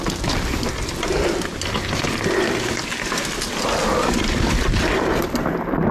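Mountain bike rolling over a rough dirt trail: tyres on the ground with many quick clicks and knocks from the bike rattling, over a steady low rumble.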